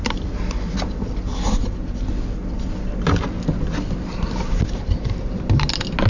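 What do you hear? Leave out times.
Scattered light clicks, knocks and rustling as someone moves about inside a kitchen sink cabinet among plastic cleaning bottles.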